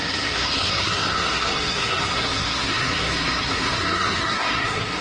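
Handheld power cutter with an abrasive disc running steadily with a faint whine, the disc briefly biting into the steel sheet near the end. The cutter is making partial slot cuts across the sheet so it can be bent into a round top.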